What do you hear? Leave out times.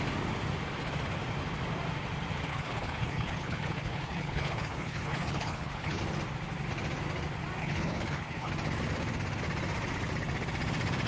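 Several rental go-kart engines idling together while the karts sit stationary, a steady drone.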